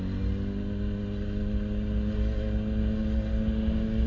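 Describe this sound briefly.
Yamaha sport motorcycle engine accelerating through the gears.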